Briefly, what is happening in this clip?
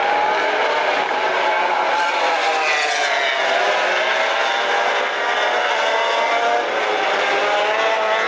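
Several racing motorcycles lapping a circuit, heard at a distance. Their engine notes overlap and keep rising and falling as the bikes accelerate, shift and pass.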